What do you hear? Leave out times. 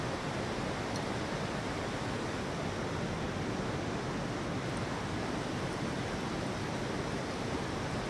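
River water rushing, a steady even noise that does not let up.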